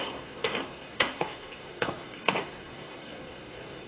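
Slotted metal spatula scraping and knocking against a steel wok while pork pieces fry in sauce with a steady sizzle. There are about six sharp strokes in the first two and a half seconds, then only the sizzle.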